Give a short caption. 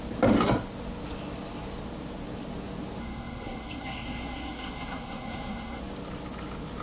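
Glass carafe of a Keurig drip coffee maker knocking and clinking as it is lifted out and later set back, with a faint pour of coffee into a ceramic mug in between.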